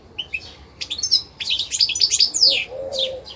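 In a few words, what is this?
finch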